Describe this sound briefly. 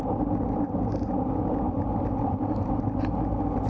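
Steady wind and road noise on a bike-mounted action camera's microphone while riding in a road race, a continuous low rumble with a steady hum in it.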